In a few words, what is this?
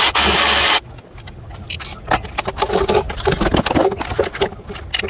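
ratchet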